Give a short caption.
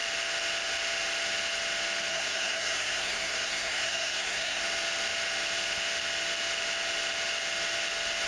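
Cellar pump motor running with a steady whine and a faint pulsing rhythm.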